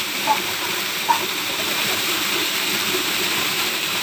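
Steady rushing of flowing river water, with two brief faint voices about half a second and one and a half seconds in.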